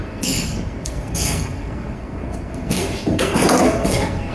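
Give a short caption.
Scissors snipping heavy polyester webbing and the webbing being handled on a sewing machine's steel clamp plate.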